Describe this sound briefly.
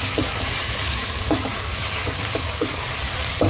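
Thinly sliced onions sizzling in hot oil in a frying pan, a steady hiss as they are stirred with a silicone spatula, with a few short knocks of the spatula against the pan.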